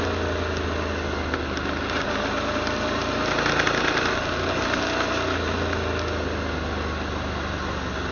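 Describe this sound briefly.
Motorcycle engine running under way, its pitch rising and falling as the bike speeds up and slows through the bends.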